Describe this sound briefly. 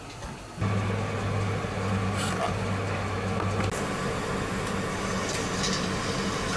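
A few light knocks of hands pressing samosa dough on a marble board. After a cut, there is a steady kitchen hum and hiss with two sharp clicks.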